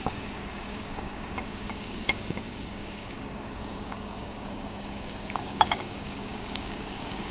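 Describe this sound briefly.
Diced onions frying in hot oil in a pot.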